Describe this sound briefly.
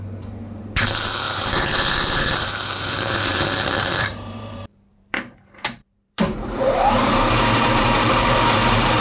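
A run of light clicks and taps.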